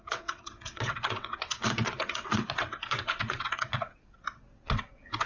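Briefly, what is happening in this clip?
Typing on a computer keyboard.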